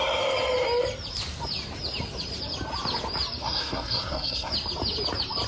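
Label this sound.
rooster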